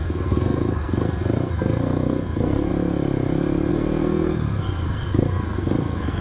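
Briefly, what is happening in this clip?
Yamaha WR155's single-cylinder engine running through an aftermarket Radamel Racing exhaust while riding, a bassy, dense exhaust note.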